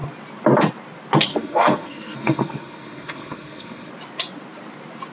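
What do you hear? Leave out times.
Scattered light clicks and knocks in a classroom as students write on their small boards.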